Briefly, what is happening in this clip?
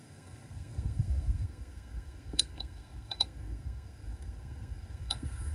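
A small metal spoon clinking against ceramic seasoning jars and a bowl as spice powder is scooped out, with light knocks as the jars and lids are handled and set down.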